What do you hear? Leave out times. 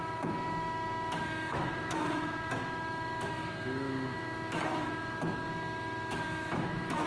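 Freshly rebuilt Marvel V10A band saw running: a steady machine whine with irregular sharp clicks over it.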